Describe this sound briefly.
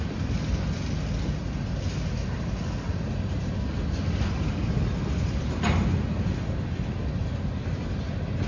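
Covered hopper cars of a freight train rolling past at a steady pace: a continuous low rumble of steel wheels on rail.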